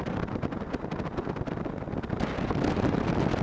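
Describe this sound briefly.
Snowmobile engine running under way, with wind rushing over the microphone.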